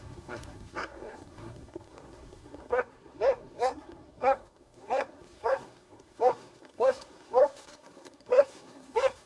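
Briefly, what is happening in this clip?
A dog barking over and over.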